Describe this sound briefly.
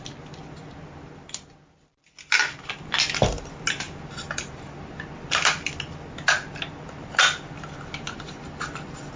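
Irregular clicks and knocks of a Wingun 708 CO2 revolver's grip and metal frame being handled and the grip pressed back into place, some clicks sharp and loud, others faint.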